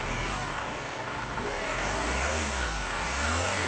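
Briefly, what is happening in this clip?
Chevrolet Captiva turbodiesel engine idling.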